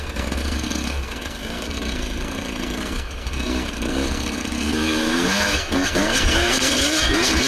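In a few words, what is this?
dirt bike engine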